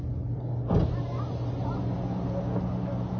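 Steady low hum of a car heard from inside the cabin, with a sharp click about half a second in, after which a steady hiss of outside noise joins the hum.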